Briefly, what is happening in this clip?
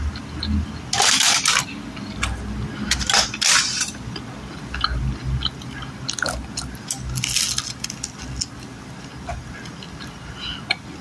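Person eating pizza close to the microphone.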